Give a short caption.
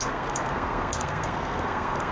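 Water trickling in a thin stream from the open cold-water inlet filter port of a Rheem tankless water heater as the filter cap is unscrewed, with faint small clicks from the plastic cap turning.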